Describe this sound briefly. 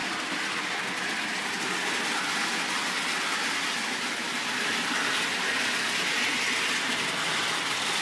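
Bachmann Donald model locomotive running at full speed around the track: the steady whirr of its small electric motor and gears, with the hiss of wheels on rail and of the coaches it pulls.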